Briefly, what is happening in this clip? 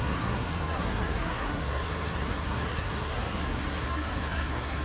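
MSRTC bus engine running and road noise, heard from inside the moving bus.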